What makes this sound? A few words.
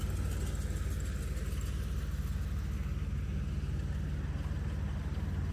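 engine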